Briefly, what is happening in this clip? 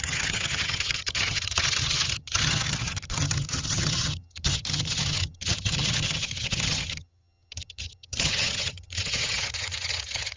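Velcro hook-and-loop strips scratched and rubbed close to the microphone in a run of crunchy strokes.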